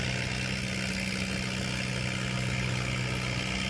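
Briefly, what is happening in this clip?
Antique farm tractor engine running steadily at an unchanging pitch.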